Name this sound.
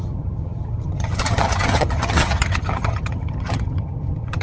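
paper bag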